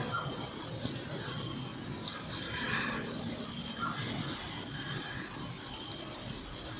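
A steady, high-pitched chorus of crickets, with a few faint clicks of spoons against a plate as people eat.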